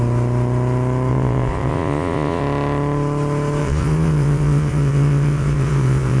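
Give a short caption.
1969 Alfa Romeo Spider 1750's twin-cam four-cylinder engine running through an Alfaholics aftermarket exhaust at road speed, heard from the open cockpit with wind rushing past.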